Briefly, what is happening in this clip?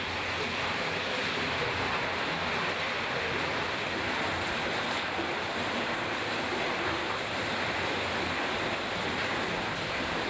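Water splashing and running over the wooden paddles of a mill waterwheel, a steady rushing noise.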